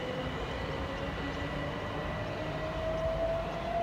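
Southern Class 377 Electrostar electric multiple unit pulling away and accelerating, its traction equipment giving a whine that rises steadily in pitch over a low rumble.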